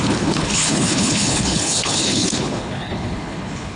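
Arrma Kraton electric RC truck driving fast over dirt and grass, its running mixed with scattered clicks and a sharp tick about one and a half seconds in. The sound drops quieter a little before two and a half seconds in.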